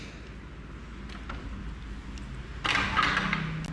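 A motor vehicle's engine running steadily, with a sharp click at the start and a louder rush of noise with a rising tone about three seconds in.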